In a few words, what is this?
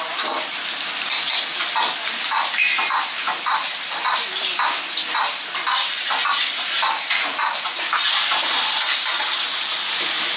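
wok frying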